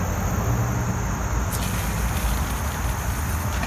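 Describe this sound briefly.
Steady, high-pitched insect chorus from the lakeside vegetation over a low outdoor rumble.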